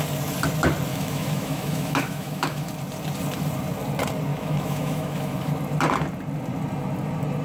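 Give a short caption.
Shell-on shrimps sizzling as they fry in butter in a metal pan, with scattered clicks and scrapes as they are stirred.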